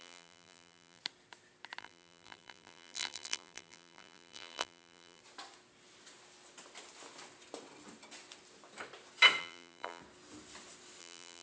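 Scattered light clicks and taps, then one louder knock about nine and a half seconds in, over a faint steady hum.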